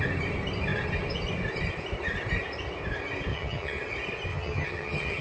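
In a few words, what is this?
electric train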